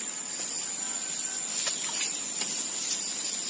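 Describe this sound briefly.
Steady high-pitched drone of insects, with a few faint ticks.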